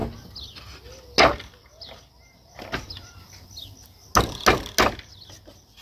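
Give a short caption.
Hammer driving nails into wooden pallet boards.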